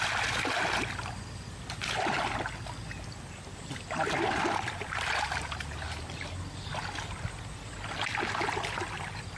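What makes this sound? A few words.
water splashing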